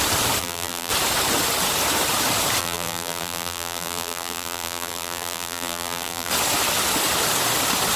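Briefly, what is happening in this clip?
A small waterfall spilling over rocks.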